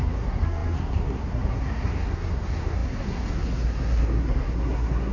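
Steady, loud low rumble of road vehicle and traffic noise, with no single event standing out.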